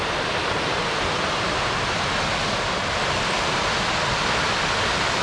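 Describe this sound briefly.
Mountain creek rushing over cascades and shoals: a steady, even rush of water.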